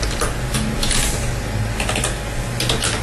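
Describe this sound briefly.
Computer keyboard typing: irregular runs of keystrokes with short pauses, over a steady low hum.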